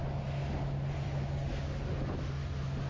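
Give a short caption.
Motorboat under way: the engine runs at a steady low hum, with wind noise on the microphone and the sound of water around the hull.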